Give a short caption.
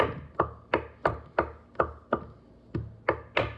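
Knife chopping hard-boiled eggs on a wooden cutting board.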